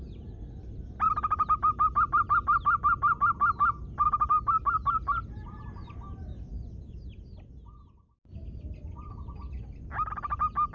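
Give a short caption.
Female zebra dove (perkutut) calling to a male.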